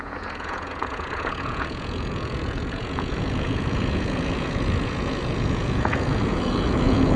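Mountain bike rolling downhill on an asphalt lane: tyre rumble and wind buffeting the handlebar camera's microphone, growing steadily louder as the bike picks up speed, with a couple of small clicks.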